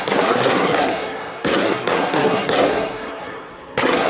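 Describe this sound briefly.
Consumer fireworks bursting overhead in a rapid, almost unbroken barrage of bangs and crackles, dipping briefly a few times before each new volley starts.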